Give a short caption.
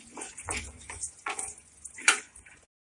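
Peanuts and curry leaves sizzling in hot oil in a steel kadai, with a spatula scraping and clinking against the pan in repeated strokes.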